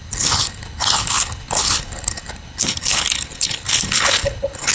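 Weeds being pulled by hand from soil by their roots: a run of short crunching, tearing scrapes of roots and dirt, with a few sharper snaps.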